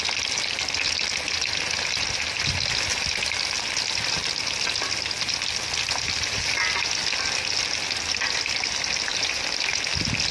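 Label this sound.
frying oil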